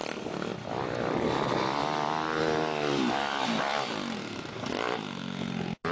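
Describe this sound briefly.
Small pit bike engines revving up and down as the bikes are ridden over a dirt track.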